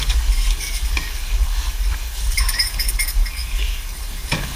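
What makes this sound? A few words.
handling noise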